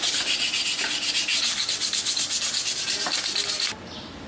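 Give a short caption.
Sandpaper being rubbed by hand on an aluminum motorcycle triple clamp: wet sanding with 400 grit in rapid back-and-forth strokes.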